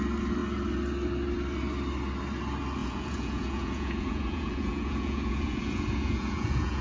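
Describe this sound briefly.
Tractor engine running under load as it pulls a bush hog rotary mower, a steady drone that shifts a little in pitch as it works.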